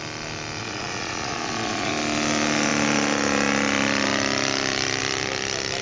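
Saito FG-61TS 61cc four-stroke gas twin engine of a large RC plane in flight, passing overhead. It grows louder to a peak about three and a half seconds in as the plane comes close, then fades as it flies away.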